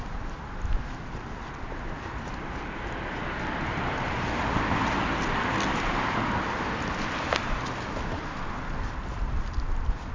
The Glebe, Ottawa, ON, Canada - Walking With Sounds of a Ladder
Recorded with an H5 portable microphone on a pedestrian pathway close to a busy roadway. The metal tapping at the beginning was a painter on a ladder, which was later followed by regular car and walking sounds. It was an extremely windy day, so it wasn't optimal conditions for recording.
24 October 2016, 16:10